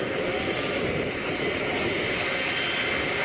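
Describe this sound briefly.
The Shockwave jet truck's three jet engines running steadily while the truck stands still: a continuous rushing noise with a faint high turbine whine, with no afterburner pops.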